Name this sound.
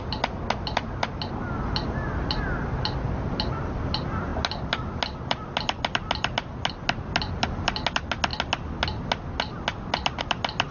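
practice pad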